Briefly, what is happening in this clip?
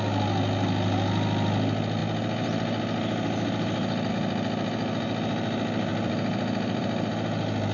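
Mahindra Yuvo tractor's diesel engine running steadily while the tractor is bogged in deep mud.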